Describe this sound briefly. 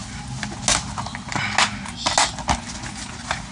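Plastic multi-disc DVD case being handled and shut.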